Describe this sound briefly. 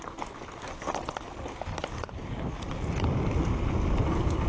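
Mountain bike riding down a rocky dirt trail: wind rumbling on the bike-mounted camera's microphone, with the clatter of tyres and frame over stones.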